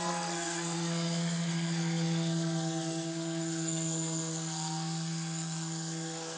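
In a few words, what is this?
car polisher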